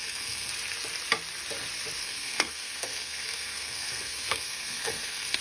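Onions and tomatoes sizzling in hot oil in a frying pan while a spatula stirs them, knocking sharply against the pan about five times.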